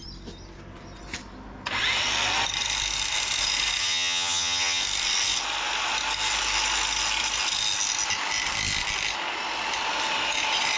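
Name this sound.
angle grinder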